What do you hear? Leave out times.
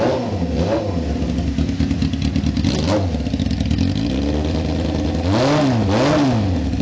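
Honda CBR600 inline-four engine running with its exhaust removed, so it is unmuffled. It starts with a quick series of short throttle blips.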